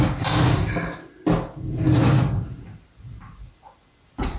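Handling noise close to the microphone: a few short rustles and knocks, the loudest a sharp knock about half a second in, and a fainter click near the end.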